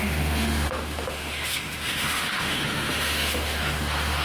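A plastic gallon jug of white vinegar being handled: a few light knocks and rubbing of plastic, the sharpest near the start and about a second in, over a steady low hum.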